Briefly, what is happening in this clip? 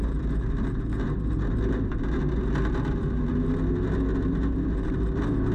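Race-prepared Chevrolet Camaro's engine running hard at speed, heard loud from inside the stripped, caged cabin together with road and wind noise. The engine note rises and falls with throttle.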